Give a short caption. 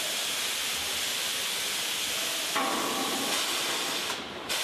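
Loud, steady hiss of steam escaping around a JS 2-8-2 steam locomotive under overhaul.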